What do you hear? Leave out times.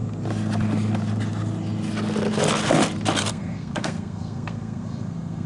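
Cardboard shoe box being opened by hand: the lid scrapes off and paper rustles.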